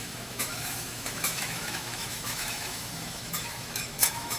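Food sizzling on a teppanyaki griddle: a steady hiss, with scattered sharp clicks of metal utensils. The loudest click comes about four seconds in.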